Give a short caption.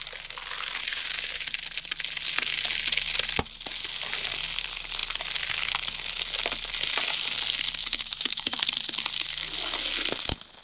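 Car tyre rolling over and crushing things.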